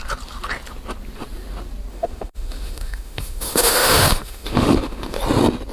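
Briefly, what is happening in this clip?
A block of frozen ice being bitten and chewed.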